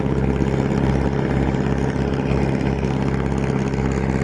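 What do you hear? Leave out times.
Massey Ferguson 185 tractor's four-cylinder diesel engine running steadily under load while it drags a rotavator through a flooded paddy field.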